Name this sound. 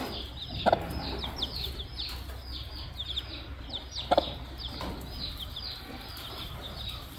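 chicks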